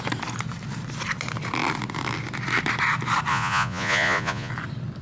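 Paperboard box being handled and opened: scraping and rubbing of card against card, with a few sharp clicks of long fingernails against the box.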